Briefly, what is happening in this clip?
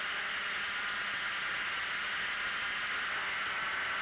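Small drone's electric motors and propellers heard from the camera on board: a loud, steady whir with faint pitches that waver slightly as the craft holds and turns.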